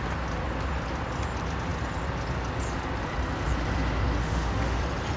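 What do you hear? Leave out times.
CSX GE diesel locomotive, an AC4400 rebuild, running as it slowly pulls a freight train past.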